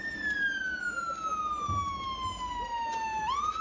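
Fire engine siren on a slow wail: the pitch falls steadily for about three seconds, then sweeps quickly back up near the end.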